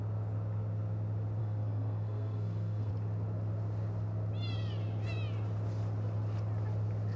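Loud, steady low electrical hum. Two short, high calls with falling pitch come about four and a half seconds in.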